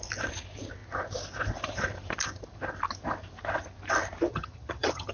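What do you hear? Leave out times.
A person chewing and crunching mouthfuls of rice and curry eaten by hand.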